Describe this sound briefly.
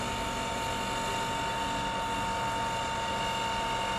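Reading & Northern 425, a 4-6-2 Pacific steam locomotive standing at rest: a steady hiss and a high steady whine, with a few metallic clanks.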